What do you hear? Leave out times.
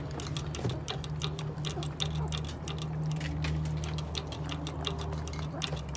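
A Chihuahua licking at the ball-valve nozzle of a hanging water bottle, a rapid run of small clicks that keeps up throughout.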